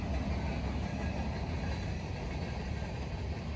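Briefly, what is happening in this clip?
Freight train of covered hopper cars rolling past at close range: a steady, loud rumble of steel wheels on the rails.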